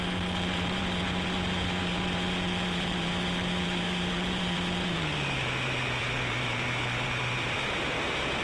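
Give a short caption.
Electric motor and propeller of an RC Hobbyzone Super Cub LP heard from an onboard camera, a loud buzzing drone with a higher whine over heavy wind rush.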